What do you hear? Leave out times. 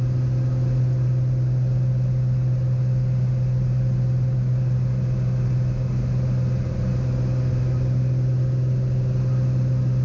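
Cessna 206's six-cylinder piston engine and propeller at takeoff power during the climb-out, heard inside the cabin.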